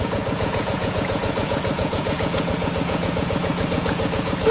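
A small engine running steadily with a fast, even beat. Just before the end a loud call sweeps down in pitch.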